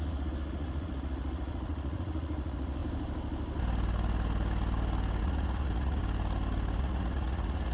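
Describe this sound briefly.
Honda X-ADV motorcycle being ridden: engine running under a deep rumble of road and wind noise.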